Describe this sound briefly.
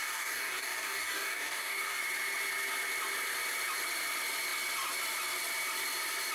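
Bandsaw running and cutting through a cedar block, a steady whine with sawing noise.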